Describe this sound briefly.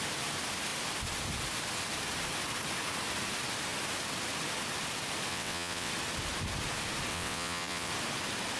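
Heavy rain falling steadily, an even hiss.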